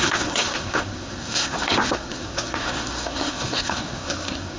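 Paper assembly instruction sheet being unfolded and handled, with scattered crisp rustles and crackles. The sharpest come about half a second in and near two seconds in.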